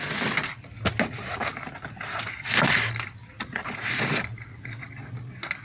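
Rustling and scraping of a loose car wiring harness being pulled by hand past the plastic footwell trim, with a few short clicks. The loudest scrape comes about two and a half seconds in.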